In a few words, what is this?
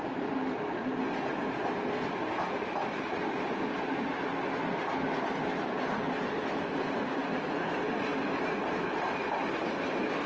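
train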